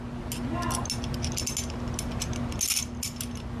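Light metallic clicks and clinks of flat steel grappling-hook plates, a linkage and a bolt and nut being handled and fitted together, with a brief denser rattle about three seconds in.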